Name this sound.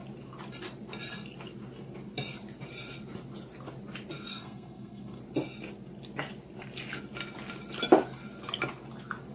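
fork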